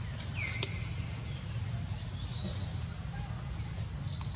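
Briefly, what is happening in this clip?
A steady, high-pitched drone of insects, with a low hum underneath.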